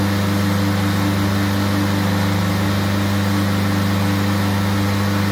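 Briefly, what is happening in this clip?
Belt grinder running with a steady motor hum, while the edge bevel of a steel shashka blade is ground on the belt.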